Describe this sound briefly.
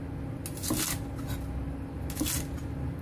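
Chef's knife chopping spring onions on a wooden cutting board.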